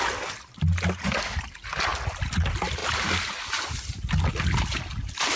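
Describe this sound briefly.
Muddy water and wet mud splashing as hands scoop and slap through a shallow puddle, in repeated bursts with a few low thuds among them.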